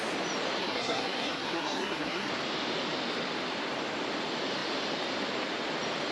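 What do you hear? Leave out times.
Steady rush of flowing water.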